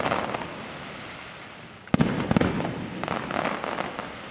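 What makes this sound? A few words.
fireworks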